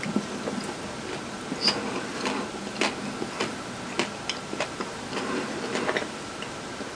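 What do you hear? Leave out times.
A person quietly chewing a piece of pan de higo, a very firm block of pressed figs and almonds: faint, scattered mouth clicks and small sounds of chewing.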